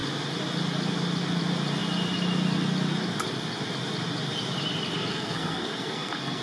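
Steady outdoor background noise: a low hum under an even high-pitched drone, with a single sharp click about three seconds in.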